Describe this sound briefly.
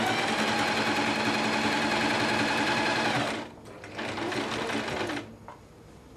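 bernette London 5 sewing machine stitching a buttonhole with its buttonhole foot.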